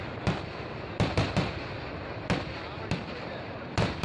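Fireworks going off: about eight sharp bangs in four seconds at uneven spacing, some in quick succession, over a steady background rumble of noise.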